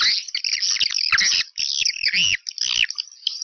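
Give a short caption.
Swiftlet lure call: a dense, unbroken chorus of rapid high chirps and twitters from edible-nest swiftlets. It is a recording played from swiftlet houses to draw the birds in to roost and nest.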